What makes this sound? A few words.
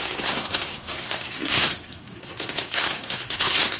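tissue paper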